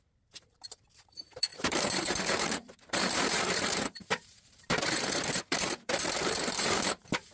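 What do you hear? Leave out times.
Angle grinder spinning a five-inch disc against the sheet-steel fender, run in bursts to work down stretched high spots.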